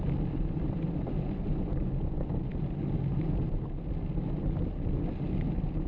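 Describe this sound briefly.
Steady wind buffeting and rumble on the microphone of a camera riding along on a mountain bike, loud and low with no breaks.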